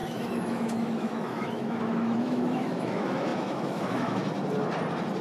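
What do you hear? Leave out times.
Mine-ride train rolling along its track through a dark tunnel: a steady rumbling noise.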